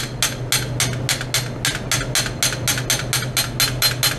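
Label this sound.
ultrasonic probe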